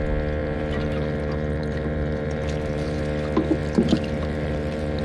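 Rental skiff's small outboard motor idling steadily, with a few short knocks about two-thirds of the way through.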